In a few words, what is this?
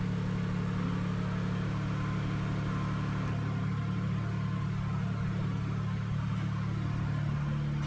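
skid-steer engine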